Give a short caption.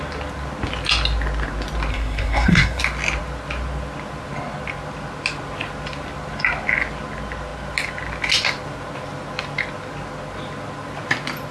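Small plastic parts of a clockwork toy car's gearbox clicking and clacking as they are handled and fitted together, in scattered light clicks.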